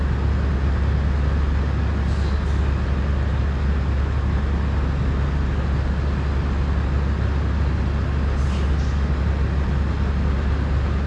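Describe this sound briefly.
Steady low hum and hiss throughout, with a few light clicks from small tools and drone parts being handled.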